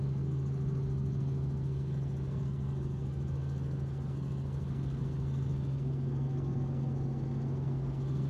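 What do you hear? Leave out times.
Helicopter's engine and rotors running steadily in flight, heard from inside the cabin as a loud, even low hum.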